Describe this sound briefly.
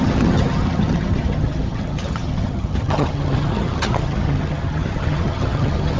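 Fishing boat's engine running steadily, with wind buffeting the microphone and sea wash around the hull.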